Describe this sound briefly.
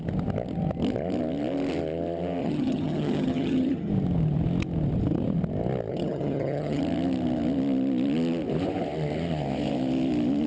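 A 450-class motocross bike's engine heard close up from the rider's helmet, revving hard and rising and falling in pitch again and again as the throttle opens and closes around the track.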